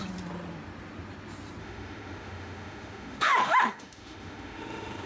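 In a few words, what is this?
dog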